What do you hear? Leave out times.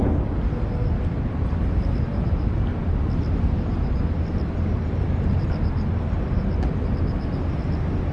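Steady low rumble of city traffic along a street.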